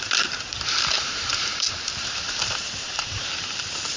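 A recovered cast net being handled on a wooden dock: a few sharp rustles and knocks of the mesh and its lead weights against the boards, the loudest about half a second in and another near two seconds, with small crackles between.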